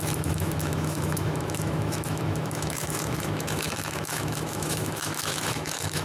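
Small clear plastic bag crinkling and sticky tape peeling as fingers work screws out of it: a string of irregular crackles.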